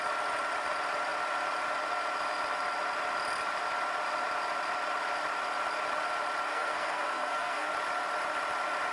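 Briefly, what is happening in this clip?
Vertical milling machine running at a steady speed, a constant high whine over an even hiss, as an end mill freehand cleans up the top of a brass workpiece.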